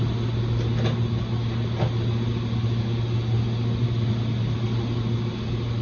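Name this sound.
mechanical hum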